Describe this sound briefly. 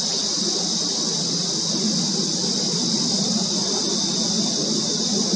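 A steady, high-pitched insect chorus that runs without a break, over a low steady hum.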